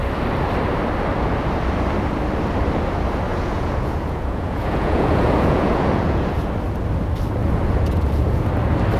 料羅海濱公園, Jinhu Township - At Waterfront Park
At Waterfront Park, At the beach, Sound of the waves
Zoom H2n MS+XY